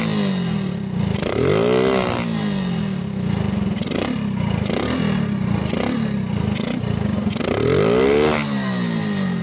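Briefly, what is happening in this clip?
Small single-cylinder motorcycle engine with a CPO PE24 racing carburettor, idling and revved with quick throttle blips.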